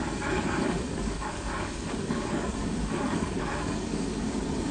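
Glassblowing bench torch flames hissing steadily while glass rod is worked in the flame.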